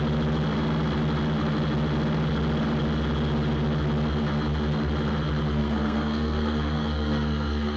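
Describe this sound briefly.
DJI F450 quadcopter's four brushless motors and propellers buzzing loud and close, heard from a camera mounted on the frame.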